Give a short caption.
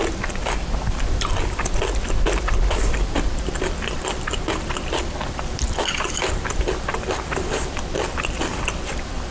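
Close-miked eating: chewing spicy curry rice and crunching cabbage kimchi, with many small clicks of the spoon and mouth.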